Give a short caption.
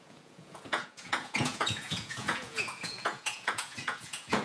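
Table tennis ball clicking off bats and table in fast doubles rallies, two spells of quick irregular hits.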